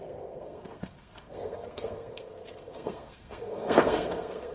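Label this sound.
handling noise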